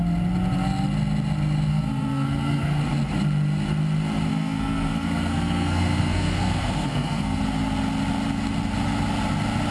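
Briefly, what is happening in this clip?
Un-silenced Caterham R300 engine heard onboard at full track pace.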